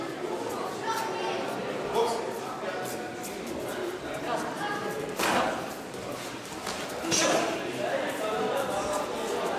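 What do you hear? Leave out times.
Voices calling out and talking in a large, echoing sports hall around a boxing ring.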